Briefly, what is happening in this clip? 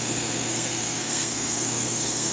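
CNC plasma cutter's torch cutting steel plate: a steady hiss.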